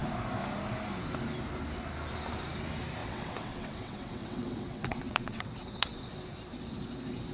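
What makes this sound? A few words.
insects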